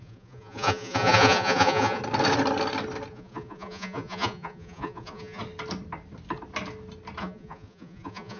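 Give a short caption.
A hydraulic floor jack being positioned and pumped on a concrete floor to raise a car, and steel jack stands set beneath it: irregular metal clicks and clanks.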